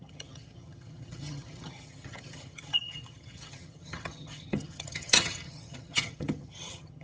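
Scattered clicks and knocks of small items being handled at a shop counter, with one short high beep about three seconds in, over a steady low hum.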